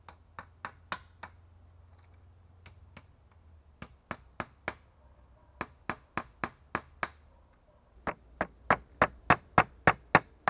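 Hammer driving nails into green bamboo poles on a branch-framed door: sharp knocks, scattered at first, then from about eight seconds in a steady, louder run of about three blows a second.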